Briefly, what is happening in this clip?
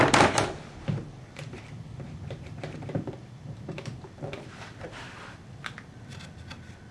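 One-handed quick-release bar clamps clicking and clattering as they are handled and ratcheted tight onto a freshly glued wooden organ pipe.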